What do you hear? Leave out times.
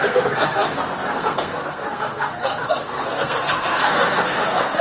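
A group of people laughing and chuckling together, many voices overlapping without a break.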